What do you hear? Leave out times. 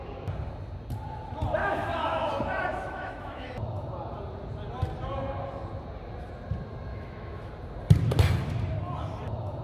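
Soccer ball being kicked on artificial turf in a large echoing indoor hall: a handful of sharp thuds spread out.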